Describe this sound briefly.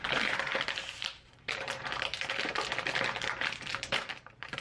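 Crinkling and crackling of a sealed plastic snack bag being pulled apart at its top seam.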